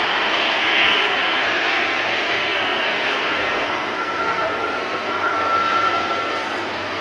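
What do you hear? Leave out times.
Boeing 747-400F's four Rolls-Royce RB211 turbofans running at low taxi power, a steady jet hiss with high whining tones that drift slowly in pitch as the freighter turns onto the runway.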